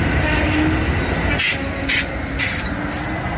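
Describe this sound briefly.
Amtrak Superliner bilevel passenger cars rolling slowly into the station, a steady low rumble from the wheels on the rails.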